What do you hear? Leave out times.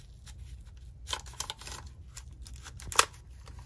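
A paper towel rubbing and scrubbing over the plastic keys and case of a Panasonic 850 calculator.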